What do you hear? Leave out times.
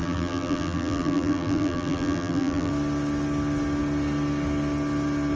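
A 40 hp outboard motor running at a steady high speed while towing a banana boat. Its drone holds an even pitch.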